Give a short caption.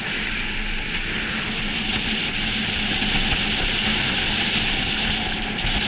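Monotype XV iceboat sailing at speed over lake ice: a steady rushing noise from the runners on the ice and the wind over the boat, with a low hum running through it.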